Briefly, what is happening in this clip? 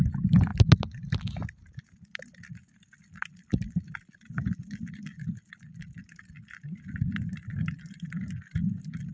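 Muffled water movement and bubbling in uneven low surges, scattered with sharp clicks and crackles, as heard by a camera under water while snorkeling.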